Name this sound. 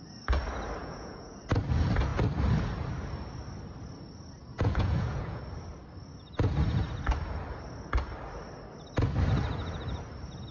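fireworks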